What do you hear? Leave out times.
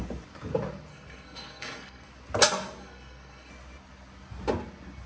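About five separate household knocks and clunks.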